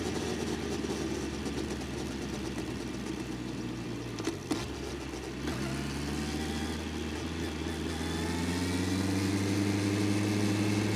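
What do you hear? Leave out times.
Honda CBR650F's inline-four engine under way.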